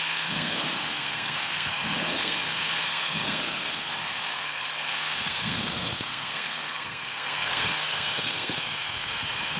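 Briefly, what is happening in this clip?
Grinding wheel running with a metal buckle piece pressed against it to clean it up: a steady motor hum under a loud grinding hiss that drops away briefly several times.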